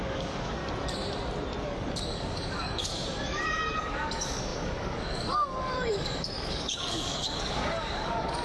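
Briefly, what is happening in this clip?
Basketball bouncing on a hardwood court in a reverberant arena, over indistinct spectators' voices.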